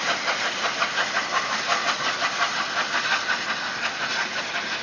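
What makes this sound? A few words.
steam locomotive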